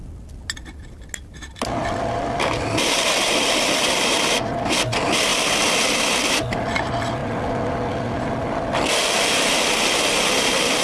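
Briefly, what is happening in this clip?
Millrite vertical milling machine drilling steel with a twist drill bit.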